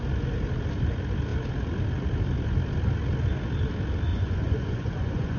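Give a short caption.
A steady low rumble of an idling vehicle engine under outdoor background noise.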